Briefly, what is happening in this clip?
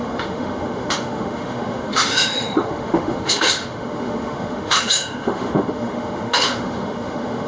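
Metal weights clinking and knocking against each other as they are handled.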